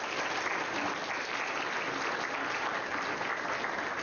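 Audience applauding: many hands clapping together in a large hall, steady, and beginning to die away near the end.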